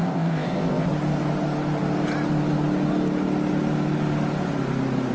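A motorboat engine drones steadily over the rush of river water, and its note drops about four and a half seconds in.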